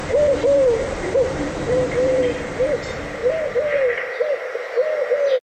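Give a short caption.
Pigeons cooing.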